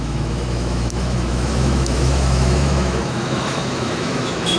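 Road traffic noise with a motor vehicle's engine running, its low hum dropping away about three seconds in.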